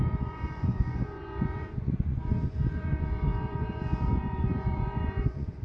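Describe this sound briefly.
RJ Corman locomotive 1806's air horn blowing for a road crossing.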